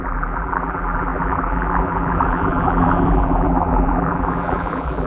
Sound effects > Vehicles
A car passing by in Hervanta, Tampere. Recorded with Samsung phone.